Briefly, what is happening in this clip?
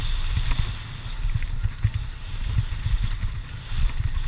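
Cross-country mountain bike ridden fast down a dirt singletrack: wind buffeting the rider's camera microphone in an uneven low rumble, with tyre noise and the bike's rattle and clatter over rough ground.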